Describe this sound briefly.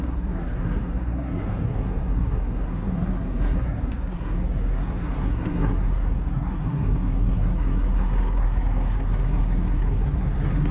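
Menzi Muck M335 spider excavator's engine and hydraulics running steadily, heard from inside the cab, the tone shifting as the boom and arm move, with a few sharp knocks.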